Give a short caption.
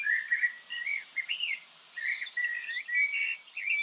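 Songbird singing: repeated warbling phrases, several of them ending in a fast high trill, with short pauses between them.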